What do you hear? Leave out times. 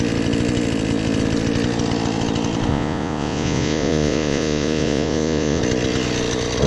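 Husqvarna two-stroke chainsaw running throughout, mostly held at high revs while cutting thin saplings and brush.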